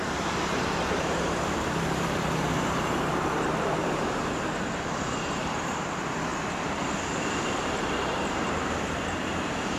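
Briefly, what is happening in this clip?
Twin rear-mounted turbofan engines of an Embraer Legacy business jet running at low taxi power: a steady hiss with a faint high whine and a low hum.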